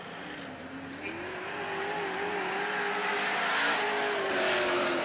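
Race car engine running, its pitch climbing about one and a half seconds in and then holding steady with a slight waver.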